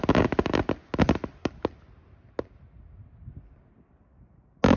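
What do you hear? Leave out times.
Daytime aerial fireworks.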